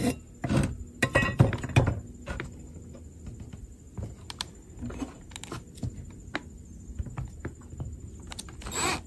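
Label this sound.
drill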